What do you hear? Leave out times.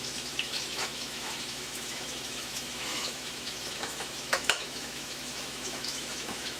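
Sheepshead fish pieces frying in hot oil in a skillet: a steady crackling sizzle.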